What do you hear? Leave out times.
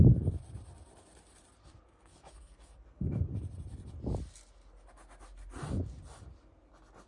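Mechanical pencil scratching over drawing paper in short sketching strokes, with several louder soft thumps scattered through as the pencil and hand press on the sheet.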